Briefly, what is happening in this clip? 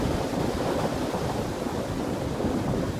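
Small wind-driven waves breaking on a lake shore.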